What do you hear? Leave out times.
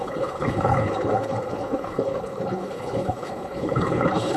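Scuba breathing through a regulator heard underwater.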